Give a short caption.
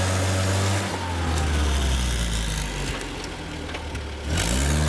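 UAZ-469 off-roader's engine held at high revs as it pushes through mud.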